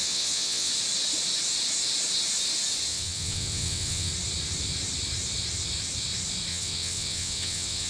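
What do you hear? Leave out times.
A steady, high-pitched chorus of forest insects buzzing.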